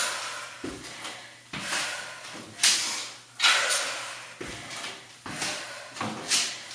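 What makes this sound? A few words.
footsteps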